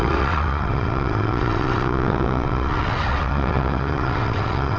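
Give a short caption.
A motorcycle engine running steadily while riding, with wind noise.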